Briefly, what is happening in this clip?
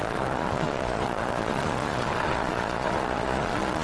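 Category 4 hurricane winds with driving rain, buffeting the microphone: a loud, unbroken rush of wind noise that holds steady.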